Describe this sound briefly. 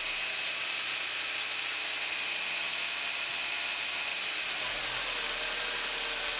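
Volkswagen Passat B5's AEB 1.8-litre turbocharged four-cylinder engine idling steadily with a misfire, which the owner is fairly sure is in cylinder two even with freshly cleaned new spark plugs.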